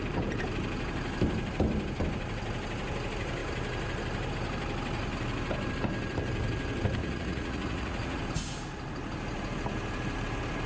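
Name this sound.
truck engine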